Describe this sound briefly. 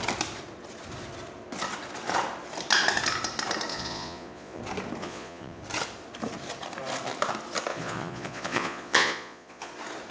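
Small cardboard boxes being handled and emptied, and plastic LED bulbs knocked and set down on a hard table top: irregular clicks and light knocks, with several short bursts of rustling and scraping from the cardboard.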